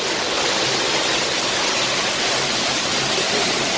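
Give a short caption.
Steady rushing of flowing water, an even hiss that holds constant throughout, with a faint low hum underneath.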